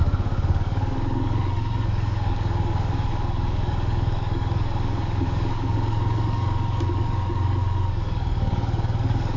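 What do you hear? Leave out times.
Motor vehicle engine running while driving, a steady drone with road noise.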